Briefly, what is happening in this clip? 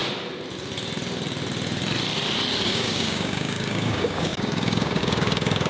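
Small single-cylinder gasoline engines running, the go-kart-type engine of a homemade monster truck among them, as the vehicles drive.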